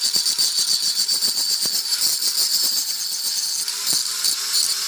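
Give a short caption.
Electric grinder working on a tractor's cast iron rear axle housing: a steady, high-pitched grinding hiss over a motor whine that wavers slightly as the disc's load changes.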